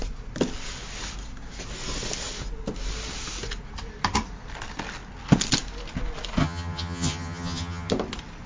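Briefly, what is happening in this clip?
A cardboard shipping case being opened by hand: cardboard tearing, rustling and scraping in irregular bursts, with scattered knocks as the case is shifted about.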